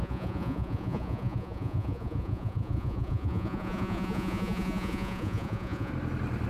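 Dump truck's diesel engine running with its bed raised to tip soil. It gets louder about three and a half seconds in and stays up.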